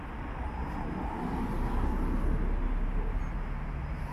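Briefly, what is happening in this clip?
City street traffic on a wide avenue.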